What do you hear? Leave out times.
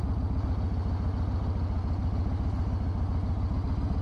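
Yamaha Raider's big air-cooled V-twin running as the bike rolls to a stop.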